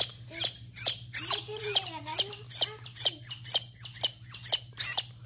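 Newly hatched gamefowl chick peeping loudly and steadily, about two sharp peeps a second. These are the distress peeps of a chick held in the hand while the web between its toes is cut with scissors to mark it.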